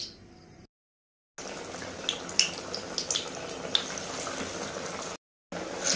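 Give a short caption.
Raw-banana kofta patties deep-frying in hot oil in a wok: a steady sizzle with small crackles, broken by a few short silent cuts.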